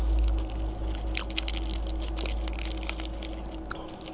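Plastic wrapper of an individually wrapped crispy oat snack crinkling and tearing as it is pulled open by hand, with many irregular sharp crackles.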